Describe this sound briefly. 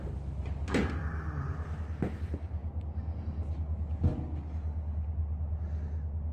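Trailer base cabinet under a stainless three-compartment sink being opened, with a few sharp knocks and clicks.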